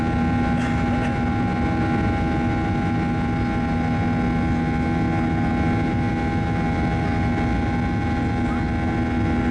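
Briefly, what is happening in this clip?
CFM56-7B turbofan engine of a Boeing 737-800 heard from inside the cabin while climbing after takeoff: a loud, steady roar carrying the buzzsaw drone of many steady tones from the fan.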